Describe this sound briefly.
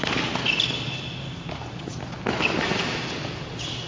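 Tennis ball struck by racquets in a doubles point: a serve and rally.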